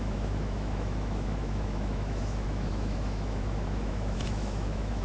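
A steady low rumble with a faint hiss over it, and a few faint ticks about four seconds in.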